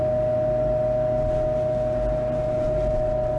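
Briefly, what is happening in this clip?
Gas torch flame running steadily into a ceramic melt dish, melting precipitated gold powder.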